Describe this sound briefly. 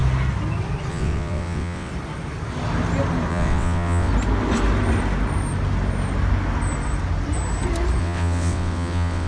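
Street ambience: a steady low rumble of road traffic, with faint voices of people in the background.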